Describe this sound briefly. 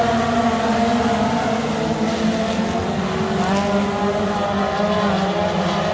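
A pack of Pure Pony class dirt-track race cars racing around the oval, several engines running hard together, their pitches rising and falling as they go through the turns.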